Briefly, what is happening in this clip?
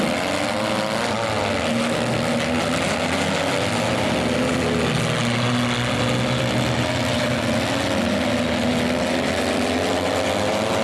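Several demolition-derby minivan engines running and revving hard at once, their pitches rising and falling against one another as the vans push and shove.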